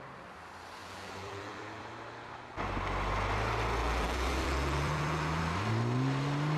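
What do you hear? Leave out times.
Several performance cars accelerating hard away one after another. First an Audi RS6 Avant revs up through quick upshifts.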